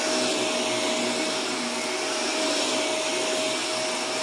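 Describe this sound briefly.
Upright vacuum cleaner running steadily on carpet: a constant motor whine over rushing air, changing a little as the head is pushed along.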